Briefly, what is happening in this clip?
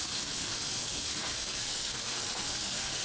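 Ground-beef burger patties and fries frying in hot pans: a steady sizzle with a few faint pops.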